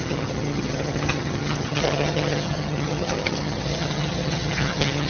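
Steady low roar of Kilauea lava advancing and burning through vegetation, with scattered sharp crackles and pops.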